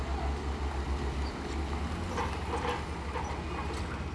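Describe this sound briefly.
Heavy diesel engines of dump trucks running steadily while the trucks tip sand from raised beds.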